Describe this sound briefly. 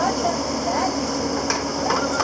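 Excavator-mounted vibratory pile hammer driving a steel pipe pile, a loud, steady, fast vibration.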